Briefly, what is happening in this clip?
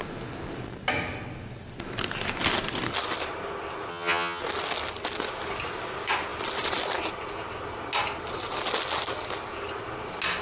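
Clear plastic wrapping film crinkling and rustling as it is handled, in irregular sharp crackles with several louder bursts.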